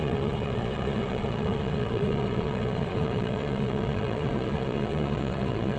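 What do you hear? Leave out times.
Mahindra 585 DI tractor's diesel engine running steadily under load while driving a rotavator through flooded paddy mud.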